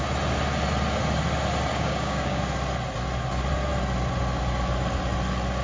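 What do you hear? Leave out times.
Caterpillar D5K XL crawler bulldozer's four-cylinder diesel engine running steadily under load as it pushes soil and brush, its note dipping briefly now and then.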